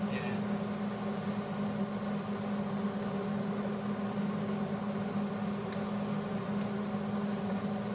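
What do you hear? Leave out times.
Kitchen range hood exhaust fan running with a steady droning hum, over onion, garlic and ginger sizzling in oil in a wok.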